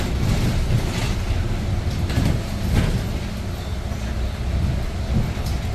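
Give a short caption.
Cabin sound of a Hyundai New Super Aero City city bus under way: the low drone of its CNG six-cylinder engine with road noise and the knocks and rattles of the cabin fittings.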